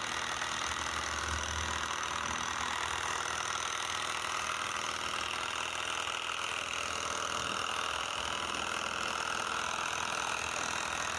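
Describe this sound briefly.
Bohm HB14 twin Stirling engine running steadily, its flywheels, linkages and ball-bearing crankshaft making a continuous mechanical running noise.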